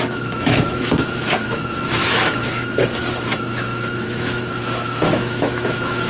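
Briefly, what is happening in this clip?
A cardboard box being handled and opened: scattered scrapes, taps and rustles of its flaps.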